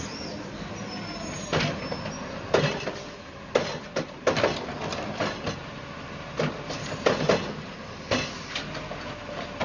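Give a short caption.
Front-loading garbage truck pulling up and stopping at the curb: engine running, brakes squealing in high rising and falling glides, and repeated clanks and bangs of metal from the truck's body and carrier bin.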